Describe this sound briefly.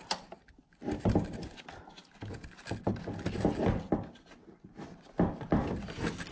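Hands working inside an open car door.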